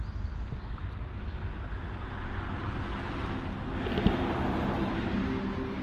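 A rushing noise that swells to its loudest about three and a half to four and a half seconds in, with a sharp click near its peak.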